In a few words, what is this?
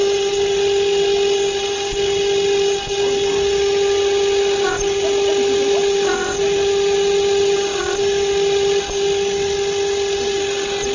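CNC router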